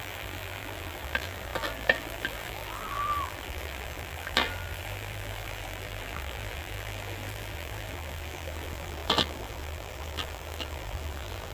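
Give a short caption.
A steady hiss with a low rumble under it, broken by a scattering of sharp metal clinks of a spatula scraping and scooping food out of a wok.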